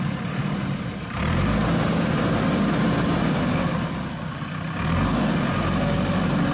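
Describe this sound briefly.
JCB 3DX backhoe loader's diesel engine idling and rising to higher revs in several stretches as the backhoe arm is worked.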